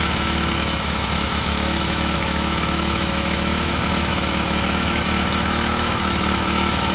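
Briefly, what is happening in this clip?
Small engine-driven walk-behind soil compactor running steadily, its engine droning under a rapid vibrating pound as it packs down loose dirt.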